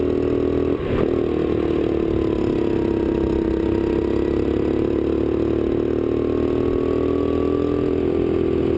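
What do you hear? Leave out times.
Sodi kart engine running under load on track, heard from on board. Its pitch drops when the kart lifts for corners and climbs again under throttle on the straights.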